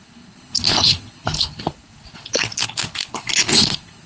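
Pet rabbit chewing and crunching food: irregular runs of crisp clicks with short silent pauses, the densest run near the end.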